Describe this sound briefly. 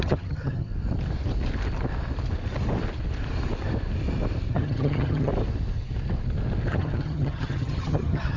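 Strong wind buffeting the camera microphone as a mountain bike descends a dry dirt trail at speed, with the tyres running over loose dirt and the bike knocking and rattling over bumps.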